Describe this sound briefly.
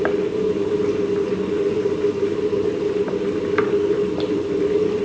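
Hand potato masher working boiled potatoes in a glass baking dish, over a steady background hum.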